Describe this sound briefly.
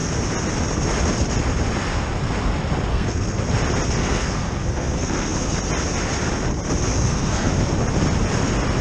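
Wind rushing steadily over an action camera's microphone, with the hiss of skis gliding fast over wind-packed snow.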